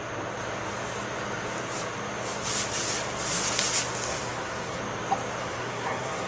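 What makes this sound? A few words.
straw rustling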